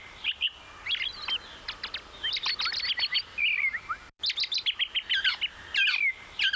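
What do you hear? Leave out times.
Songbird singing a repeated phrase.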